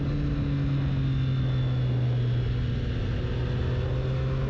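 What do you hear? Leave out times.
Triumph Street Triple RS's 765 cc inline three-cylinder engine under way, heard from the rider's seat over wind rush.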